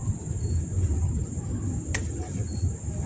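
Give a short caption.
Insects trilling steadily at a high pitch.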